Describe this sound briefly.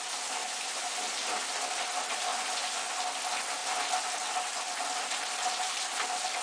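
Heavy thunderstorm downpour: a dense, steady hiss of rain pouring onto trees and foliage, flecked with close drop impacts. A faint steady tone runs underneath.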